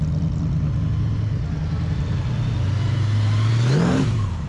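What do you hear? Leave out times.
Classic cars' engines running as the cars roll past in a line, with a steady low rumble that shifts pitch a few times.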